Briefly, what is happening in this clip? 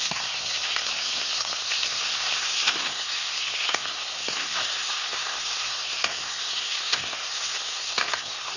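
Pork pieces sizzling steadily as they fry in a steel wok, stirred with a metal ladle.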